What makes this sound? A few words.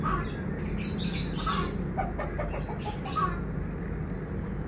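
bird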